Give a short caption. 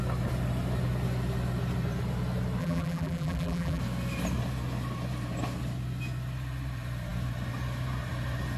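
Heavy diesel engine of earthmoving machinery running steadily, a deep, even drone without breaks.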